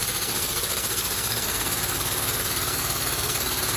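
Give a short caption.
Three-cylinder Lego vacuum engine running at about its top speed on vacuum-cleaner suction: a loud, steady hissing rush of air over the fast patter of the plastic engine.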